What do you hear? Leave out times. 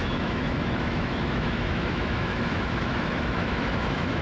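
A steady low rumble of outdoor background noise.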